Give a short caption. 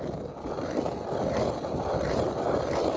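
Skateboard wheels rolling over rough asphalt, heard from a chest-mounted camera: a continuous gritty roll that swells and eases with speed, with a few sharp clicks as the wheels cross cracks.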